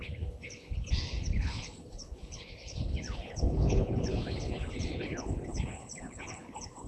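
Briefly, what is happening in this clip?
Outdoor bush ambience.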